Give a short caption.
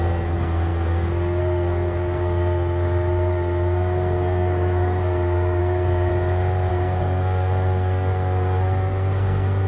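Tohatsu 25 hp outboard motor running steadily.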